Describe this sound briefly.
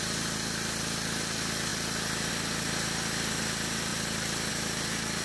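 Whirlaway rotary flat surface cleaner hissing steadily as its spinning spray bar jets high-pressure water onto block paving, over the steady hum of the pressure washer's Honda GX390 petrol engine.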